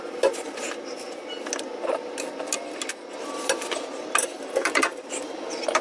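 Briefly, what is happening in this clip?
Hand tools and metal parts being handled while working on a car's clutch and drivetrain: scattered clicks, clinks and knocks with some rubbing and scraping, over a faint steady hum.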